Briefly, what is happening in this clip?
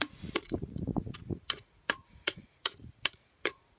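A small pick-hammer striking a terracotta clay jug over and over to break it open.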